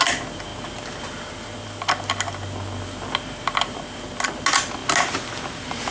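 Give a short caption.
Hand socket ratchet clicking in short runs, with light metal taps, as the head bolts are run down on an aluminium cylinder head.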